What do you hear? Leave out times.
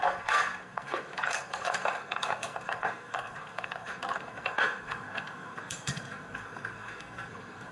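Irregular clicks, taps and clatters of a screwdriver, small screws and hard plastic parts as the screws holding an XQ Toys RC M1A2 Abrams tank's plastic turret ring gear are taken out.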